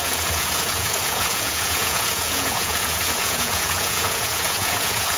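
Steady rush of running water, like a stream flowing, with a low rumble underneath.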